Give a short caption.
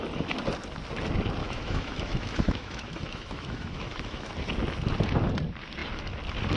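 Mountain bike riding down a dirt trail: a steady rumble of tyres over dirt and stones and of air buffeting the microphone, with many scattered knocks and rattles from the bike over rough ground.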